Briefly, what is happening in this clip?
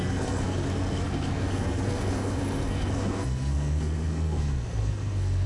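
Sherp all-terrain vehicle's engine running under way. It holds a steady pitch.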